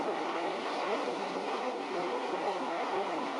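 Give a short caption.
Motorboat running steadily on the water: an even rush of water and wind with a low, steady engine hum underneath.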